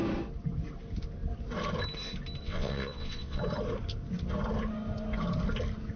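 Yamaha 300 outboard running at speed with its rushing wake, fading out within the first half second. After that a much quieter, uneven background of faint indistinct sounds.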